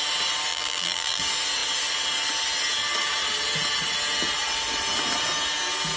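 A steady high-pitched whine and hiss throughout, with light rustling and handling noise of plastic snack packets and cardboard as items are lifted out of a box.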